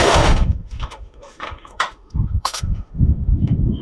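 Impact wrench driving a 13 mm socket on a long extension and U-joint to break loose a horizontal engine motor mount bolt, running in short bursts, with a few sharp metallic clicks in between.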